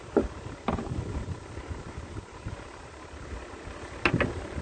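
Steady low hum of a live-bait tank's aerator air pump, with a few short sharp sounds about half a second in, at one second and again just past four seconds.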